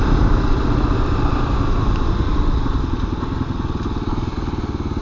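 Kawasaki KLR250 single-cylinder four-stroke motorcycle engine running under way, heard from the rider's position; it gets quieter over the last couple of seconds as the throttle eases off.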